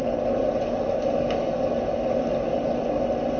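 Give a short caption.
Steady underwater hum of swimming-pool machinery such as the circulation pumps, carried through the water to a submerged camera.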